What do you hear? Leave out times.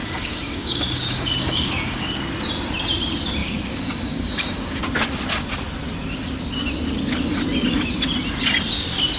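Small birds chirping on and off over a low steady hum.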